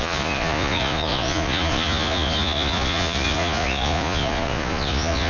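Birds chirping in short, scattered calls over a steady low hum of outdoor background noise.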